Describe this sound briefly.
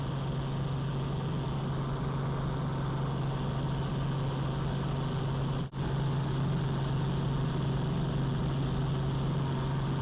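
Helicopter engine and rotor running in steady flight, heard from inside the cabin as a constant low drone.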